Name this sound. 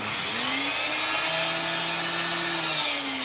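blender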